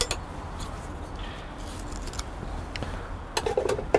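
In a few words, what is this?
hand tools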